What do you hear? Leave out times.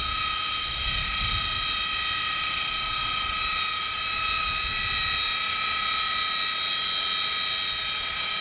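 AV-8B Harrier II's Rolls-Royce Pegasus turbofan running steadily on deck.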